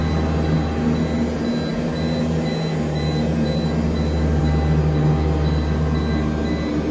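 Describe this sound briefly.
Hoover U4007 upright vacuum cleaner running steadily on carpet, its motor giving a strong low hum. Over it, an APC BVN900M1 battery backup powering the vacuum on battery sounds a run of short, high, evenly spaced alarm beeps, the sign that the unit is straining under the load.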